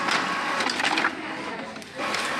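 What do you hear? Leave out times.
An Epson L3210 inkjet printer running a print job.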